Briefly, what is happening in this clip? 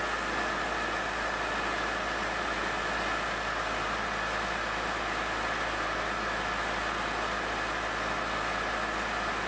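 Truck-mounted core drilling rig running: a steady, loud mechanical drone with a constant high whine over a low hum, unchanging throughout.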